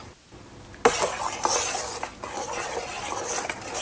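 A spoon stirring a thick mixture of melted grated soap, herbal infusion and powders in a pot, scraping against the sides. The stirring starts with a click about a second in and goes on steadily.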